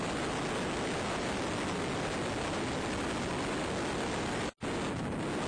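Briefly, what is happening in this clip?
Helicopter in flight, heard from on board: a loud, steady rush of engine, rotor and wind noise.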